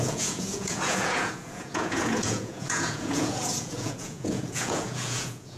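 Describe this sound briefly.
Rice cooker's stainless-steel body and plastic parts being handled and fitted together.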